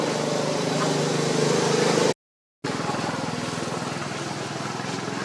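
A motor running steadily with an even pulsing hum. It drops out completely for about half a second a little over two seconds in, then carries on somewhat quieter.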